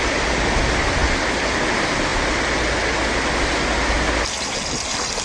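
Fast, shallow mountain river rushing over stones and small rapids: a steady rush of water. About four and a half seconds in, the sound changes abruptly to a brighter, hissier rush.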